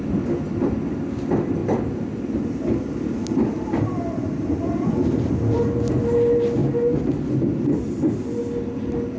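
Meitetsu electric train running, heard from inside the car: a steady rumble with wheels clicking over rail joints, and two short steady squeals about five and a half and seven and a half seconds in.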